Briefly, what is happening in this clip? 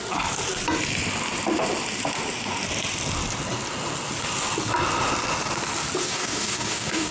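Onions sizzling in hot oil in a frying pan while being stirred, with a steady hiss and the utensil clicking and knocking against the pan now and then.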